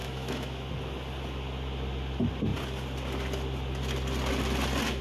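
Tissue wrapping paper rustling and crinkling as hands dig through a cardboard box, louder in the last second or two, over a steady low electrical hum. Two short low sounds come about two and a half seconds in.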